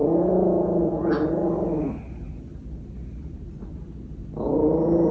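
Small Morkie (Maltese–Yorkie mix) dog growling: one long growl of about two seconds, then a shorter growl about four and a half seconds in.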